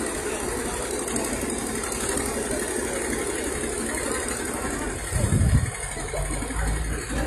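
Hydraulic excavator's diesel engine running steadily, heard from across the pit, with a brief low thump about five seconds in.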